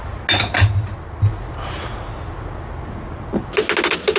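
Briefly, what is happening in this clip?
A few light knocks.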